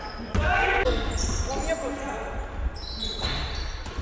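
Basketball play on a wooden gym floor: a sharp bang about half a second in, the ball bouncing, short high squeaks of shoes on the floor, and players' voices.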